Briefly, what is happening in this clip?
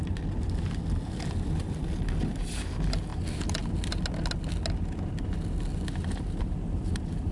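Road noise inside a slow-moving car: the tyres rumble over an old brick street, with many small rattles and clicks from the bumpy surface.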